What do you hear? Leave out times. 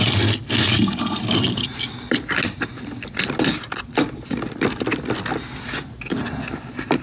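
Hands handling a small die-cast metal toy car and a plastic storage case. Faint, sparse clicks and light rubbing come first.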